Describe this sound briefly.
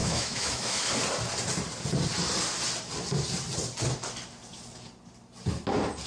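Cardboard box flaps and packing rustling and scraping as a boxed electric snow thrower is unpacked by hand, with irregular knocks and taps from the parts being handled.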